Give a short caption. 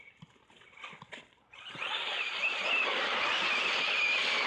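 Brushless-powered Axial SMT10 RC monster truck spinning doughnuts in slush, its tyres churning and spraying slush in a loud hiss with a wavering motor whine on top.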